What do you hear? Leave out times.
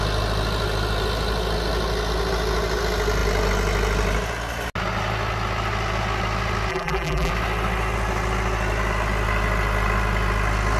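Heavy construction machine's diesel engine running steadily at a low, even pitch.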